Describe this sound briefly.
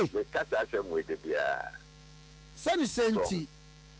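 Steady electrical mains hum carried on a telephone line, with talking over it that comes and goes.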